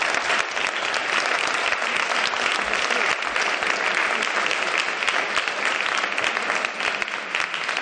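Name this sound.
applause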